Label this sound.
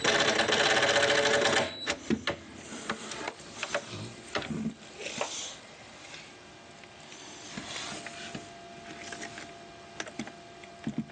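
impact driver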